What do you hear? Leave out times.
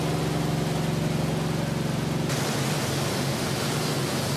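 Industrial shredder running steadily as it grinds baled aluminium cans down to flakes: a constant low motor hum under a loud, noisy grinding.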